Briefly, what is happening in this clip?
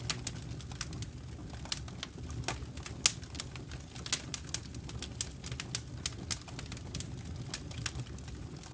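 Wood fire crackling.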